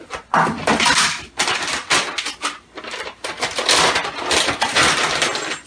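A plastic snack bag crinkling in irregular bursts as hands reach into it, with a sharp knock about half a second in.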